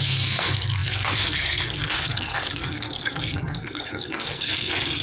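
Chicken afritada sauce simmering in a pan on the stove: a hiss that eases off about half a second in, then soft bubbling with a few small pops.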